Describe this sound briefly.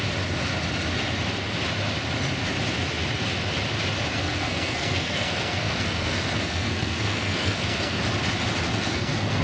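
Freight train of covered hopper wagons rolling past on the rails behind a Siemens Smartron electric locomotive, the wheels and wagons rattling.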